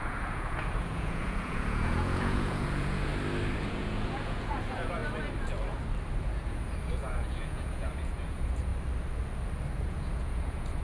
中山區成功里, Taipei City - walking on the Road
walking on the Road, Environmental sounds on the street, Traffic Sound
Please turn up the volume
Binaural recordings, Zoom H4n+ Soundman OKM II
Zhongshan District, Taipei City, Taiwan, 16 February 2014, 18:53